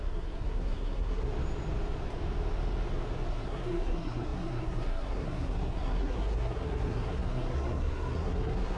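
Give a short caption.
Inside a 2015 Gillig Advantage transit bus under way: a steady engine and road rumble whose pitch shifts a little as it drives.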